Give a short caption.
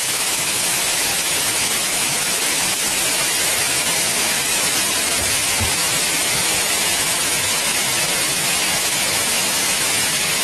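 Waterfall heard close up, its falling water making a steady, even hiss that is strongest at the high end.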